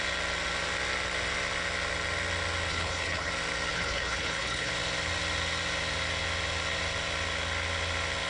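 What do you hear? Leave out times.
Paramotor engine running steadily in powered paraglider flight.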